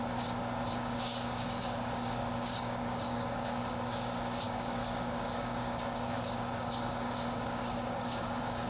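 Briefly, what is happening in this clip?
A 1984 Kenmore microwave oven running with a steady low hum, while faint, irregular ticks come from the ketchup packets heating inside.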